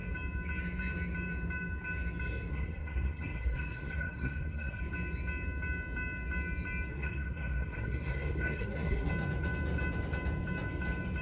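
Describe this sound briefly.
Freight train of covered hopper cars rolling through a grade crossing.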